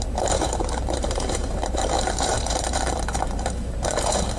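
Plastic packaging crinkling and rustling as a strip of small sealed bags of diamond painting drills is handled and unfolded, with many irregular small crackles and a sharper click about half a second in.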